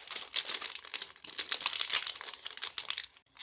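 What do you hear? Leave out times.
Small plastic slime packet crinkling and crackling close up as it is handled and torn open, in several bursts with short pauses.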